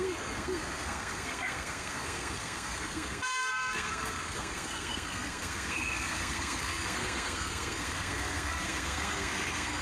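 Busy kerbside traffic noise: a steady rumble of vehicles with scattered voices, and a short car horn toot about three and a half seconds in.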